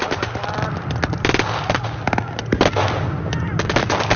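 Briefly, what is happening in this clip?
Military rifles and a machine gun firing blanks in a staged firefight: rapid bursts of automatic fire mixed with single shots.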